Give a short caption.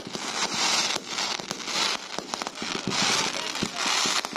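Aerial fireworks bursting overhead: a dense, irregular run of sharp bangs and crackling.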